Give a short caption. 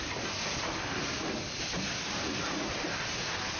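LH 200 square-bottle screen printing machine running. Irregular clicks and knocks sound over a steady mechanical noise.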